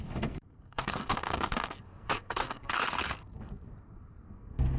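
Coarse sand and gravel crunching and crackling right at the microphone in loud, irregular strokes for about two and a half seconds. Before and after, the van's V10 engine runs low: briefly at the start, and again from near the end.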